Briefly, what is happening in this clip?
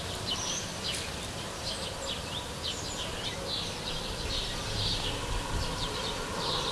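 Small kittens' claws ticking and scratching on a laminate floor and a wicker basket as they creep about, many light quick ticks that come and go.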